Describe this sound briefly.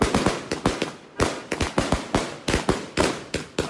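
A fireworks barrage.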